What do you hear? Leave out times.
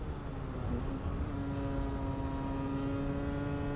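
KTM EXC 125's two-stroke single-cylinder engine running hard at high revs.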